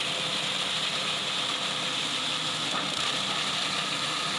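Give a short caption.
5.5 HP petrol engine running steadily, driving a mini plastic shredder as it chops plastic oil bottles into flakes.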